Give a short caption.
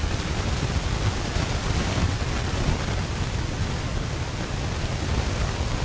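Steady low rumbling noise with a hiss over it, even throughout, with no distinct sound standing out.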